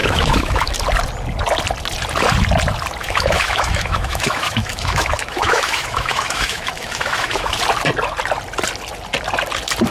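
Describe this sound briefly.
Hands digging and groping through waterlogged mud and shallow puddles: irregular wet squelches, sucking sounds and splashes with water trickling.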